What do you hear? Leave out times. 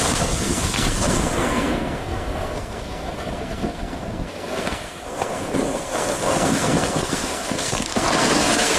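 Snowboard sliding and scraping over warm, tracked-out snow with no powder, a continuous rushing scrape that swells and fades as the rider turns, mixed with wind on the microphone.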